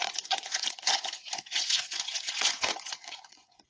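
Foil wrapper of a baseball card pack torn open and crinkled by hand: a dense run of crackles that thins out to a few ticks about three seconds in.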